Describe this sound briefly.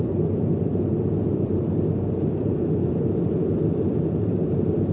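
Steady jet airliner cabin noise, the engines and rushing airflow heard from a window seat during the climb, an even low rumble.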